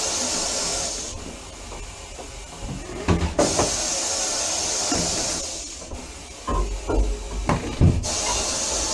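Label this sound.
compressed air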